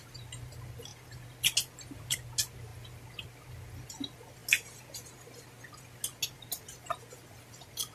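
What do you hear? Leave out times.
Close-miked chewing by two people eating with their hands, with irregular sharp wet clicks from mouths and fingers over a low steady hum.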